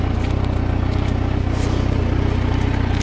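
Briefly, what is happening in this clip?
Motorcycle engine idling steadily, with a few sharp clicks over it.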